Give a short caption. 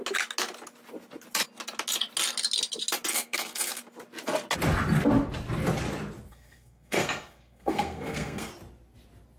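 Dishes, glassware and cutlery clinking and clattering as a dishwasher is unloaded, with the cutlery basket jangling: a long, dense run of sharp clinks.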